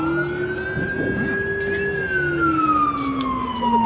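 Emergency vehicle siren wailing: its pitch rises quickly at the start, holds for about two seconds, then falls slowly, starting to climb again just after.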